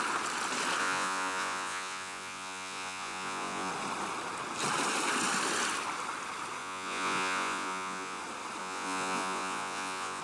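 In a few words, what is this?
water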